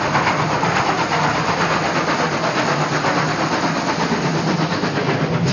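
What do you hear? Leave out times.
A Baldwin Mallet narrow-gauge steam locomotive approaching through a railway tunnel.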